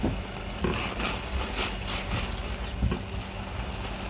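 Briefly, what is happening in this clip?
Shredded chicken and onion sizzling in a non-stick frying pan while a spatula stirs and scrapes through it, with scattered scrapes and clicks.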